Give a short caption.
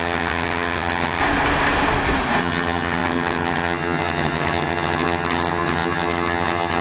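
Shantui DH17B2 bulldozer's diesel engine running steadily and loudly.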